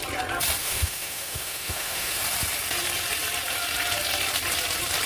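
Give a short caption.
Tadka of mustard seeds, cumin, urad and chana dal sizzling in hot oil in a steel kadai, with green chilies and curry leaves going into the oil.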